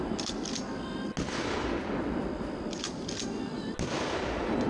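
Pump-action shotgun firing dragon's breath shells: two loud shots about two and a half seconds apart. A second or so after each shot comes a quick pair of sharp clacks, the pump being racked to chamber the next shell.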